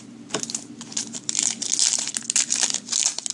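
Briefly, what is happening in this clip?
Foil wrapper of a 2011 Topps Chrome baseball card pack crinkling as it is handled and torn open.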